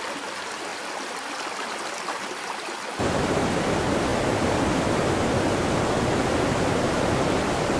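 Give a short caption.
A steady high insect trill.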